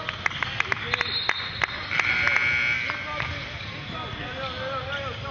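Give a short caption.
A basketball being dribbled and sneakers squeaking on a hardwood court during a game in a large gym, over the voices of players and spectators. Short high squeaks come now and then.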